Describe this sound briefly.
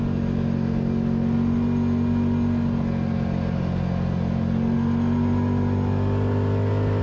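Kawasaki Teryx4 side-by-side's V-twin engine running under load on a dirt trail, heard from the driver's seat.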